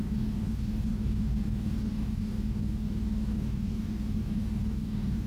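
Room air-conditioning unit running with a steady low hum and rumble, loud enough that it was first taken for an earthquake.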